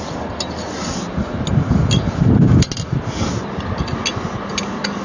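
The induction (Ferraris) discs of a Reyrolle TJV electromechanical protection relay being turned by hand: a soft rubbing and scraping, louder in the middle, with scattered light clicks as the mechanism moves and the trip flag indicators drop.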